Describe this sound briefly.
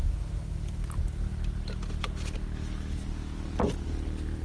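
Steady low hum.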